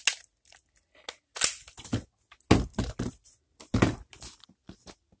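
Hands handling a small action camera and its plastic case: scattered rustling and clicking of plastic parts, with two heavier bumps about two and a half and three and a half seconds in.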